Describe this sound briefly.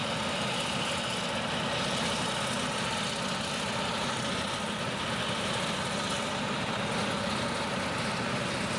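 Claas Jaguar 970 forage harvester, with its MAN V8 engine, running under load as it chops sorghum, mixed with the engines of the tractors pulling trailers alongside it: a loud, steady drone of heavy machinery.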